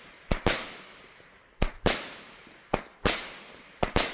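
Pyromax Virus 54-shot firework cake firing: sharp bangs, mostly in close pairs about once a second, each trailing off briefly.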